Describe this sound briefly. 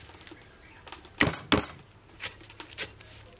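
Steel cleaver chopping lemongrass and garlic on a wooden cutting board.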